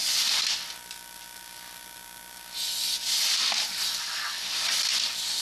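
Sewer camera push cable being fed by hand along the pipe: rubbing, scraping swells every second or two, with a sharp click at the end of some strokes. A steady electrical hum sits underneath.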